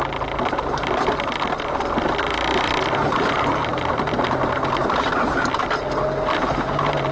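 Jeep Wrangler driving slowly over a rocky dirt trail, heard from inside the cab: the engine running steadily under a constant clatter of knocks and rattles as the tyres and body go over rocks and ruts.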